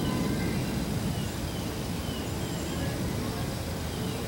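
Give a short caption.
Outdoor ambience: a steady low rumble, with a small bird giving short chirps over and over in the background and an odd higher chirp now and then.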